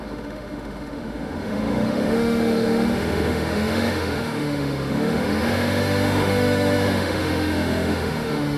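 A vehicle engine running and revving, its pitch rising and falling in steps; it starts abruptly and holds at a steady loud level.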